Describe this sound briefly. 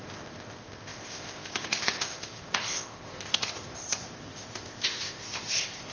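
Sheets of paper being handled, folded and creased by hand: irregular short rustles and crinkles with a few sharp crisp snaps, over a faint steady hum.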